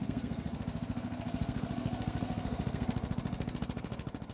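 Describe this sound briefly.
Kawasaki KLR650's single-cylinder four-stroke engine idling steadily with an even train of firing pulses, still warming up after a cold start.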